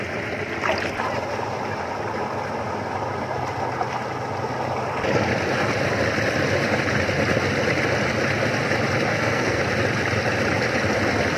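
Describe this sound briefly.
Steady water noise: splashing and sloshing in shallow lake water from a hooked fish thrashing and being handled.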